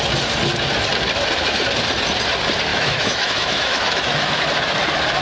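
Horse teams and their spoked, iron-rimmed gun carriages moving past at close range: a steady, dense rumble and clatter of hooves and wheels on the gravel.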